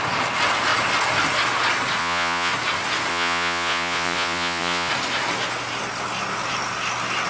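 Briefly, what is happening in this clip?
Two stock American Flyer S-gauge steam locomotives with their original 1950s universal motors, running with freight cars on a small track loop: a steady whir of motors and gearing with wheels on the rails.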